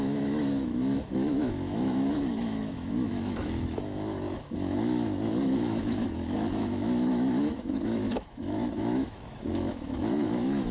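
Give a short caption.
Beta RR enduro motorcycle engine revving up and down over and over under throttle on a rough, rocky trail.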